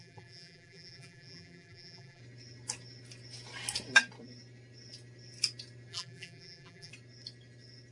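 Plates and cutlery clinking on a table a few times, loudest about four seconds in. Under it a steady low hum and an insect's regular chirping, about two to three chirps a second.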